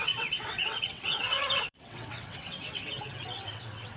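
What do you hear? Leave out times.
Rural outdoor ambience of birds chirping and calling.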